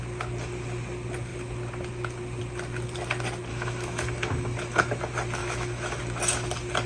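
Chainsaw chain links clicking and rattling in short scattered bursts as the chain is worked onto the guide bar and drive sprocket by hand, busiest in the second half, over a steady low hum.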